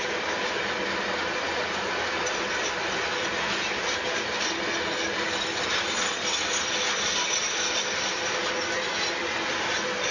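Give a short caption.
Iron ore freight train's open hopper wagons rolling past at speed: a steady loud rumble and rattle of steel wheels on the rails, with a high ringing squeal from the wheels.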